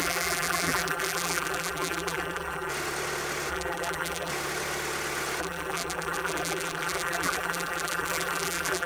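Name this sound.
boat engine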